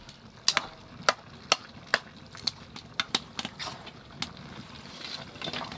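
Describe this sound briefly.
Irregular sharp clicks and clinks of utensils on a steel plate as spice powder and water are added to chickpea sattu.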